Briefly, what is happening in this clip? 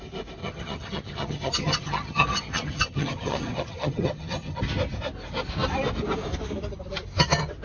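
Building-site work sounds: irregular knocks, taps and scraping of hand tools and timber on a concrete slab.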